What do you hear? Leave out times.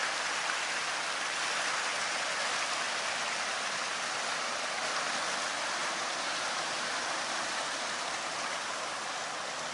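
Water rushing and splashing steadily over a small concrete weir.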